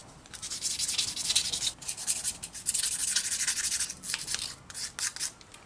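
A small metal plane part rubbed by hand back and forth on sandpaper laid flat, in runs of quick scratchy strokes. There are short pauses about two and four seconds in, and the strokes grow sparser near the end.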